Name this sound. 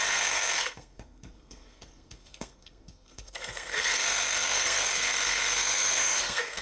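reciprocating saw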